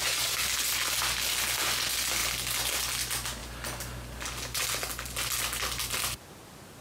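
Crinkling and crackling of small plastic bags of diamond-painting drills being handled, dense at first, then in two short bursts. It cuts off abruptly along with the background hum near the end.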